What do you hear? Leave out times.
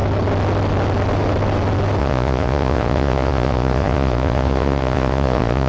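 Tecnam P92 light aircraft's engine and propeller running at a steady power setting, a constant loud drone with a deep hum and no changes in pitch.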